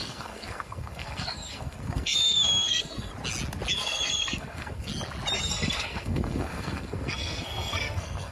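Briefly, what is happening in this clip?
Gulls calling overhead.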